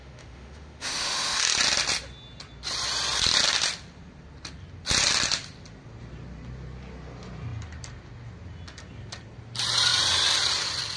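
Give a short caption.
A power driver runs in the camshaft-cover bolts on a Fiat 1.3 Multijet cylinder head, one bolt at a time.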